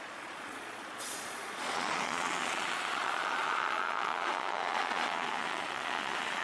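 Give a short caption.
Street traffic: cars and electric trolleybuses passing one after another, the tyre and road noise swelling and fading with each pass.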